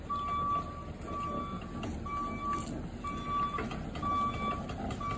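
Backup alarm on a New Holland C238 compact track loader beeping about once a second, the warning it gives while the machine reverses. The loader's diesel engine runs underneath, with a few short knocks.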